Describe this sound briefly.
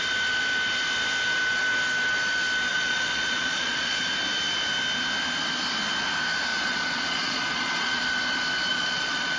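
Rail-mounted rotary snow blower running and throwing snow: a steady rushing noise with a high whine on top that holds its pitch throughout.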